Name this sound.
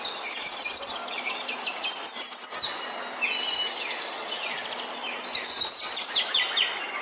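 bird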